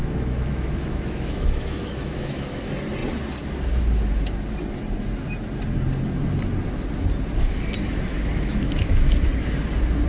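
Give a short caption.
Steady road noise inside a moving car's cabin: low engine and tyre rumble while driving at road speed.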